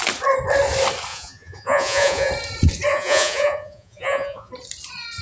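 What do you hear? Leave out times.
Repeated dog barks and yips, short sharp calls coming over and over.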